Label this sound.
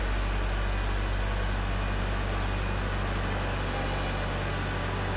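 tractor engine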